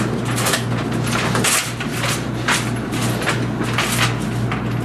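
A hinged pegboard display case being unlatched and swung open, its hanging jewelry and metal pegboard hooks jangling in a string of sharp clicks and rattles.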